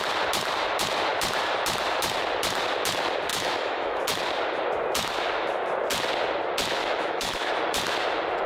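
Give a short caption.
Rapid semi-automatic fire from an IWI Tavor X95 bullpup rifle.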